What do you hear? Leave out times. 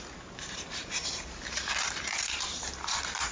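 Origami paper rustling and crackling as it is handled and opened out along its existing creases.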